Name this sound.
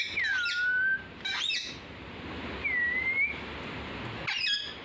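parakeet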